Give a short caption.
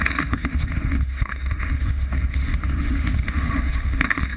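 Liteville 301 full-suspension mountain bike riding down a dirt singletrack, heard from a camera mounted on the frame: a steady low rumble of tyres and wind buffeting the microphone, with frequent rattles and knocks from the bike over the rough trail.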